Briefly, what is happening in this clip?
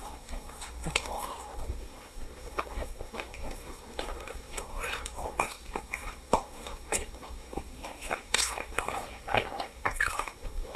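Close-miked biting and chewing of churros, the crisp fried crust crunching in many small irregular snaps.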